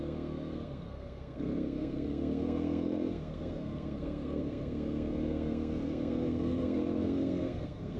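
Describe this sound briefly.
Dirt bike engine heard from the rider's helmet, running and changing revs as the throttle opens and closes.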